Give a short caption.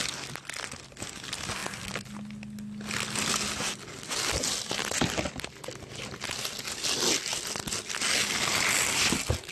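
Crinkling and rustling with a few sharp clicks and knocks: the phone being handled close up while it is plugged into a charger.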